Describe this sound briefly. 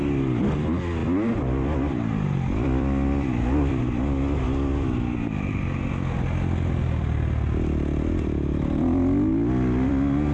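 2017 Husqvarna FC250's four-stroke single-cylinder engine under hard riding.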